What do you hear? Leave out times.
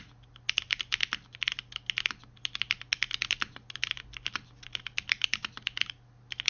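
Kafka TKL mechanical keyboard in its O-ring mount, typed on fast.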